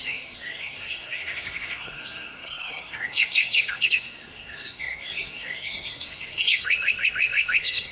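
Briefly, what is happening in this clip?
Songbirds singing.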